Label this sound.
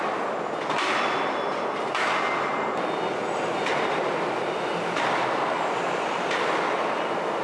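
forging hammer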